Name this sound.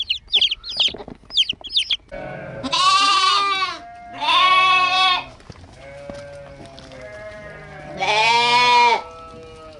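chick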